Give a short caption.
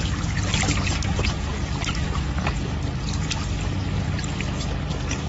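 Small lake waves lapping and trickling with light irregular splashes, over a steady low rumble.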